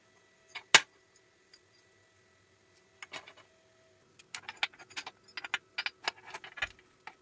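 Small metal parts clinking as a copper cable ring lug and a threaded steel bolt are handled against each other on a steel plate. There is one sharp clink about a second in, a couple near the middle, then a quick run of clinks and taps near the end.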